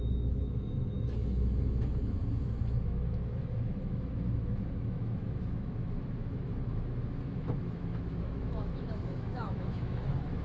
Trains, Arrival Terminal, From the station platform towards the exit
16 August 2016, ~20:00